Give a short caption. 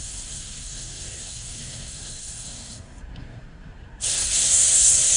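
Pressurized gas hissing out of a new AC condenser coil's Schrader valve as it is held open to release the coil's holding pressure.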